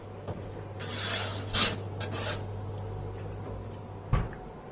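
Perforated metal pizza peel scraping across the oven's baking stone as it slides under the baked bread: one long scrape about a second in, then a few shorter ones. Near the end the oven door shuts with a short thump, and a steady low hum underneath stops with it.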